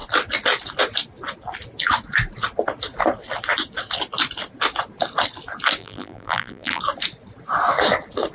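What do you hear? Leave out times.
Close-up eating sounds of spicy duck curry and rice eaten by hand: chewing with crisp crunching clicks as pieces of duck are bitten.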